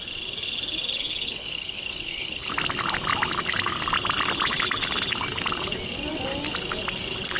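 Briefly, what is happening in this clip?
Night insects chirping in a steady, regularly repeating pattern, high in pitch.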